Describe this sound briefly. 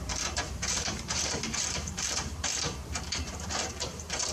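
Ratcheting half-inch socket wrench clicking in quick runs as a nut is run down on a light-bar mounting bolt, with small metal clinks of the wrench and bracket.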